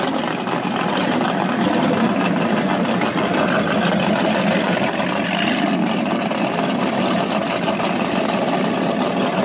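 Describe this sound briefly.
Outboard engines of powerboats under way running steadily, with water rushing along their hulls.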